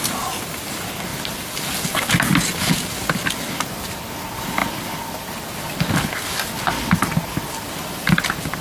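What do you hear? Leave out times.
Two African buffalo bulls fighting with their heads locked: scattered sharp knocks and clatter of horns and bodies clashing.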